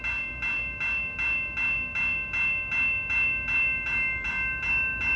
Sainte-Thérèse, QC, Canada - Heading for Montreal
Right beside the track. Recorder: Zoom H2N, dead cat, 4 channel mode. I was standing about 12 feet from the track.